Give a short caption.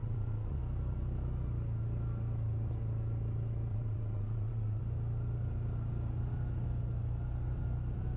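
A vehicle engine running steadily on the move: a loud, even low hum whose pitch drifts slightly up and down.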